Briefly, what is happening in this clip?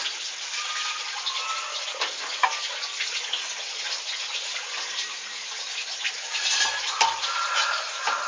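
Scattered light knocks and clicks as a bamboo pipe is handled and fitted against a metal rice-wine still, over a steady watery hiss, with short high chirps now and then.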